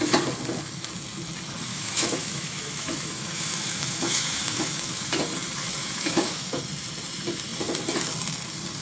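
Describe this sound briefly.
Wooden spatula stirring and scraping banana blossom and melinjo leaves around a stainless steel pan, with irregular scrapes and knocks over a steady sizzle from the boiling coconut-milk sauce.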